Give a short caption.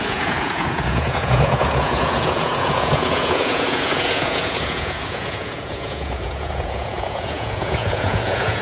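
Model Gordon locomotive running on its track with a breakdown crane in tow.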